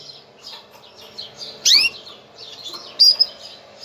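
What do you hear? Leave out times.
Female canary giving its mating call.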